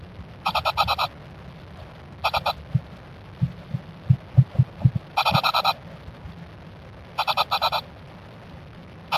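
Japanese tit nestlings in the nest box giving short, raspy buzzing calls, five bursts about two seconds apart, with soft ticking from the chicks shifting on the nest material in between.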